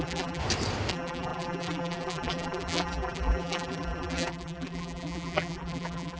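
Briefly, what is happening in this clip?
Steady outdoor background noise, a low rumble under a hiss, with a few scattered light clicks.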